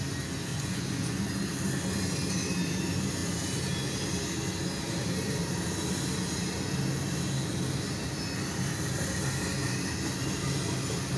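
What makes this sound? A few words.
freight train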